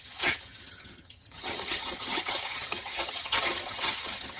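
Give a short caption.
Packaging crinkling and rustling unevenly as it is handled and opened by hand.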